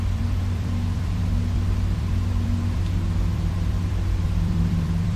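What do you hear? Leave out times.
A steady low rumbling drone of held deep tones that shift pitch a couple of times, with a faint high tone above it.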